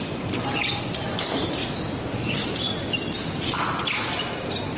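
Large-hall ambience: a steady background murmur with scattered sharp clicks and knocks.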